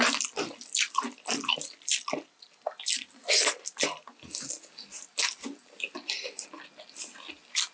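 Eating sounds: biting and chewing sweet and sour chicken legs, a quick irregular run of short mouth clicks and bites.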